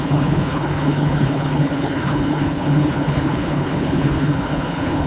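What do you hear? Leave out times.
Probat Probatone P12 coffee roaster running with a steady mechanical hum.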